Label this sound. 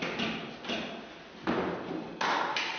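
knocking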